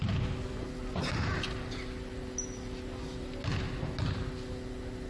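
A basketball bounced on a hardwood gym floor, four separate thumps with a short echo, as a player dribbles at the free-throw line. A faint steady hum runs underneath.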